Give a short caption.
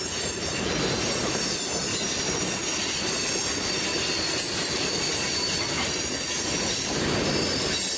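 Freight train boxcars and tank cars rolling past close by: a loud, steady rumble of steel wheels on rail, with high-pitched wheel squeal riding over it.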